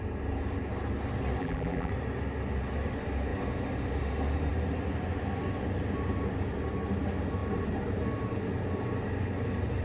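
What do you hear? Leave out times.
Large mining diesels of a Liebherr 9400 excavator and a Cat 785C haul truck running steadily.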